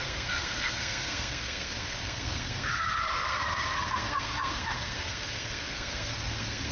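A wild turkey gobbler gobbles once about two and a half seconds in: a rapid rattling call lasting about a second, trailing off in a few short notes.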